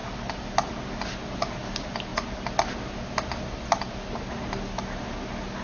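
Light, irregular clicks and taps of a stylus writing on a tablet, a few per second, over a steady low electrical hum.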